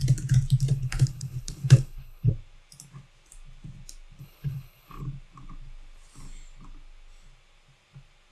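Typing on a computer keyboard: a fast run of keystrokes for about two and a half seconds, then scattered lighter taps that die away near the end.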